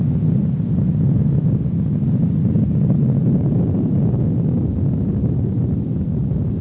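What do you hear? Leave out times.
Steady low rumble of a car driving along, engine and road noise heard from inside the car.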